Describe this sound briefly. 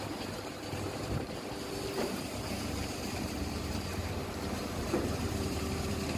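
Diesel engines of a truck-mounted concrete pump and a readymix mixer truck running steadily while pumping concrete.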